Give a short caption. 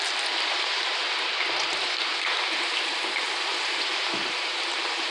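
Raw potato sticks deep-frying in a pan of hot oil: a steady sizzle with scattered crackles and pops.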